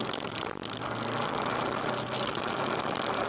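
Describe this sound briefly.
Motorcycle engine running steadily while riding a gravel track, mixed with constant wind and tyre noise.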